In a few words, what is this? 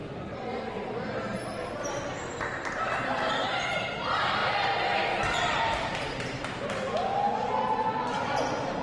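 referee whistle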